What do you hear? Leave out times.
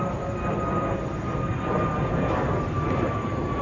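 Twin-engine jet airliner flying overhead: a steady jet-engine roar with a thin whine that slowly falls in pitch as it passes.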